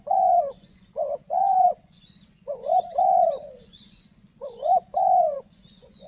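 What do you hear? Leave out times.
Spotted doves cooing over and over, the low hooting notes coming in pairs and threes, one phrase after another. Thin high chirps of small birds sound faintly in the background.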